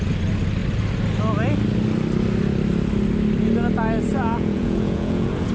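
Busy street traffic: a nearby motor vehicle's engine running with a steady low drone over a low rumble. Short calls from voices come about a second in and again around three and a half seconds in.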